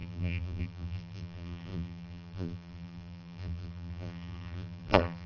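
A bar clamp being handled and tightened by its screw handle against a wood patch on a door jamb: small clicks and scraping from the clamp, with one sharp knock about five seconds in.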